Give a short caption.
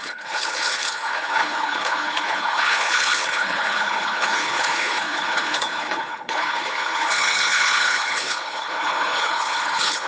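Bench drill press drilling through a steel motorcycle chain sprocket, a loud steady whine with a high ringing tone from the bit cutting the metal.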